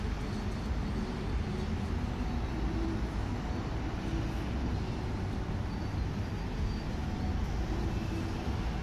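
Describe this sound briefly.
Steady hum of road traffic from a busy city intersection, many cars blending into one even low rumble without any single vehicle standing out.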